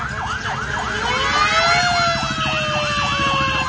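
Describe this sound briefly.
Fire engine sirens.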